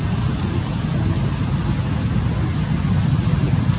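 Steady low rumbling noise, like wind buffeting the microphone, with a brief faint hiss near the end.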